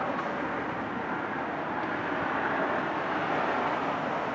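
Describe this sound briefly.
Road traffic going by: a steady wash of engine and tyre noise that swells and eases as vehicles pass.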